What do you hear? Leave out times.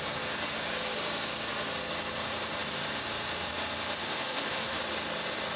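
Twin diesel engines of a 44-foot motor lifeboat running steadily under way, heard from inside the wheelhouse: an even, unbroken hum with a steady hiss over it.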